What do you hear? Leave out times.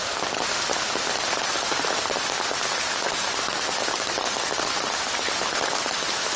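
Rain falling steadily on leaves, rocks and pooled muddy water, a continuous hiss dotted with many separate close drop hits.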